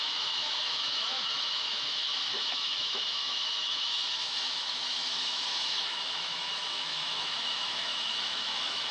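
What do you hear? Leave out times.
Large vertical band saw cutting lengthwise through a rain tree log: a steady high hiss from the blade running through the wood.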